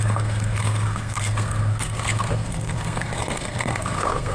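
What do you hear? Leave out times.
Irregular clicks and crinkles of a plastic soda bottle being handled while a thin plastic strip is pulled and knotted around its neck, over a steady low hum.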